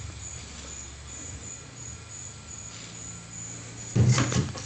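A plastic blender jug handled on a tabletop gives a short cluster of loud knocks and clatter about four seconds in. Behind it, a faint high chirp repeats about twice a second.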